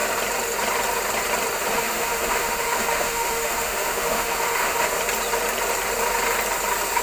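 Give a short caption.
Motor-driven warp beaming machine running steadily, its belt and pulley turning the beam as warp yarn winds onto it, giving an even mechanical hum.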